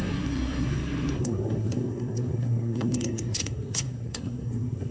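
A low steady rumble that drops away about one and a half seconds in, then scattered sharp metal clicks, the loudest about four seconds in, as locking pliers grip a radiator hose's spring clamp.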